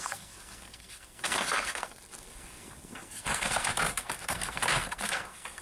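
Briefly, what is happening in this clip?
Carded toy cars in plastic blister packs being handled and shuffled against the inside of a hard plastic storage tub.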